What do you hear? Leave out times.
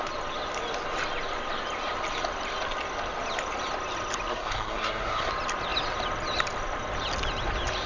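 Tube-well pump running steadily, a hum made of several steady tones.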